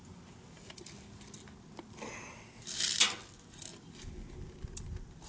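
Handling of an airsoft PPSh-41 2,000-round drum magazine as it is opened by hand: scattered small clicks and a brief scraping rattle about three seconds in.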